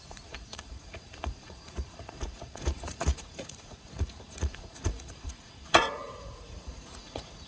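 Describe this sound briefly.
Old mountain bike ridden on a soft, underinflated rear tire: irregular knocks and rattles.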